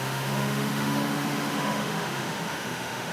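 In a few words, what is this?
car engine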